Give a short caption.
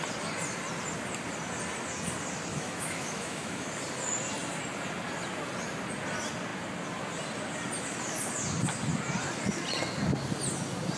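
Steady outdoor background noise with small birds chirping often in quick, high notes.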